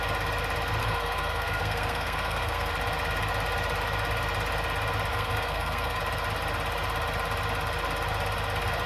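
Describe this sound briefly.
Steady mechanical whirring with a hiss, even and unchanging throughout.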